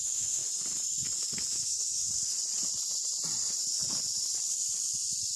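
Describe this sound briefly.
Western diamondback rattlesnake rattling in a steady, unbroken high buzz, the defensive warning of an agitated snake pinned by the head with snake tongs. Scattered low rustles and knocks sound faintly beneath it.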